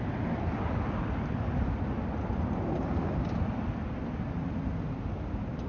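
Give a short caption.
Steady road traffic noise on a busy city street: cars driving past close by, with engine and tyre noise blending into one hiss.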